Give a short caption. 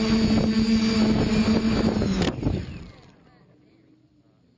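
Quadcopter's electric motors and propellers whirring with a steady hum.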